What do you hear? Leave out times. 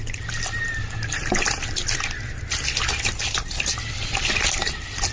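Water dripping and trickling.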